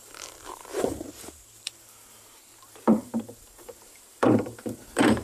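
Water slapping against the hull of a small piragua in several separate splashes, the two loudest near the end. This is typical of the wake of speedboats that have just passed.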